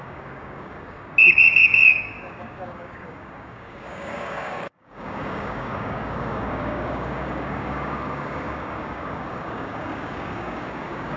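A police whistle blown in one short, shrill, trilling blast about one and a half seconds in, over steady street noise.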